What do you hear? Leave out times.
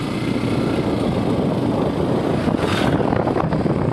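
Motorcycle running at road speed while being ridden.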